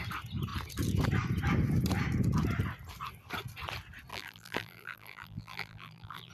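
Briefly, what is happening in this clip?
Pit bull on a leash pulling ahead on pavement, making short breathy dog sounds, with many small clicks and scrapes.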